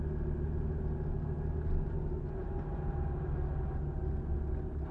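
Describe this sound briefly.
Car engine and road noise heard from inside the cabin through a dash cam's built-in microphone while driving.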